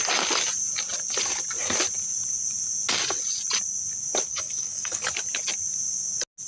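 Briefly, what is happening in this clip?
Dry leaf litter crackling and twigs snapping as a forest vine is pulled and hacked with a machete.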